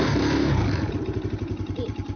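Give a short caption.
Can-Am DS youth ATV's single-cylinder engine idling.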